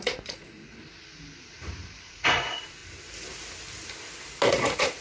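Water splashing out of a small plastic toy bucket onto tiles, and the bucket knocking on the tiled floor, in a few short sudden bursts; the loudest pair comes near the end.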